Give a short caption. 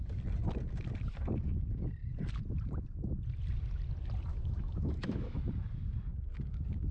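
Strong wind buffeting the microphone aboard a fishing kayak, a steady low rumble throughout, with irregular clicks and rustles from a landing net, rod and fish being handled.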